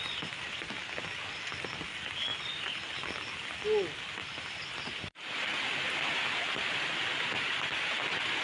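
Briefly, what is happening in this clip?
Steady hiss of heavy rain falling on floodwater.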